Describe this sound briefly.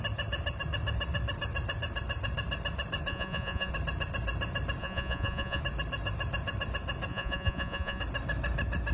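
Car engine being cranked by its starter motor over and over without catching: a steady whine pulsing in a fast even rhythm over a low rumble.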